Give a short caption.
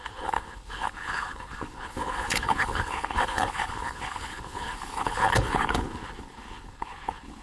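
Steady wind noise on an action camera's microphone as a tandem paraglider flies low, with a few sharp knocks on the camera mount.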